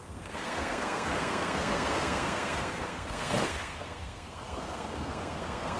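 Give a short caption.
Ocean surf: waves washing in and drawing back, swelling and fading in slow surges.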